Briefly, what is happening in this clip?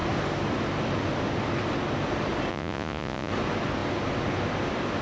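Steady street background noise: a constant even rushing sound with a faint low hum under it, unchanging throughout.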